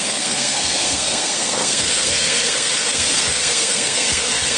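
Marron (freshwater crayfish) meat frying in a very hot pan of shallow vegetable oil, a loud, steady sizzle.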